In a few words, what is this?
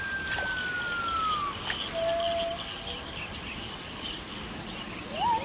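insects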